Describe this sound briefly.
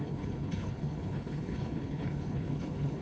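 A few faint clicks of chopsticks against a ceramic rice bowl while eating, over a steady low hum.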